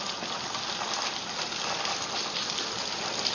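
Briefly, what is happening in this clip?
Heavy rain pouring, as a steady hiss with scattered drips and splashes.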